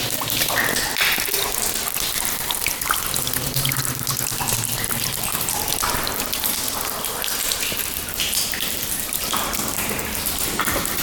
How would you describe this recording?
Very tiny sounds in the Hutberg abandoned undeground mine.